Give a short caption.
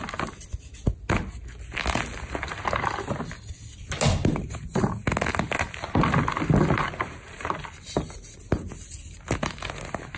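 Blocks of gym chalk (magnesium carbonate) crushed and crumbled by hand. Sharp snaps come as pieces break, between bursts of gritty crunching and soft powdery crumbling.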